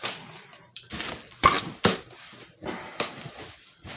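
Packing paper rustling and crinkling as it is handled, in a run of short bursts, with two sharp knocks just under half a second apart about halfway through that are the loudest sounds.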